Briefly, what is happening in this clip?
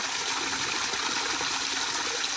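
Water running steadily from a frost-free yard hydrant through a white PVC pipe spout, splashing into a plastic stock tank of water.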